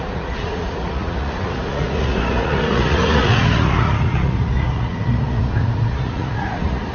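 Street traffic: a motor vehicle passes, swelling about two and a half to three and a half seconds in, and an engine's low hum grows stronger after it. Under it, a large wok of oil deep-frying banana fritters bubbles and sizzles.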